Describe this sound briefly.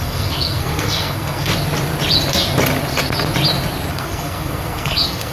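Cats chewing fish.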